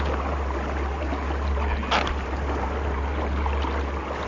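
Steady low rumble of the boat's engine with water splashing and sloshing as a juvenile black marlin thrashes at the surface beside the hull. There is one brief sharper noise about two seconds in.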